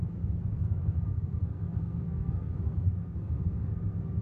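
Airliner cabin noise: a steady low rumble of the engines and airflow, with a faint thin whine above it.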